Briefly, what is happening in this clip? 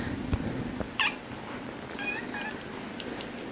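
Kittens mewing faintly: a few short calls spread through.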